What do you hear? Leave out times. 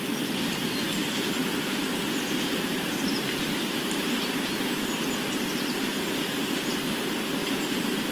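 A steady ambient wash of noise, like an outdoor night soundscape, fades in and holds evenly, with faint scattered high clicks or chirps.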